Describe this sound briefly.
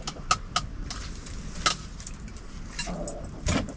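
Metal utensils clinking against steel dishes.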